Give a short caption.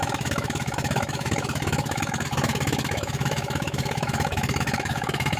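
Belt-driven 'Peter' stationary diesel engine running steadily at an even speed, a constant low hum with no change in pitch.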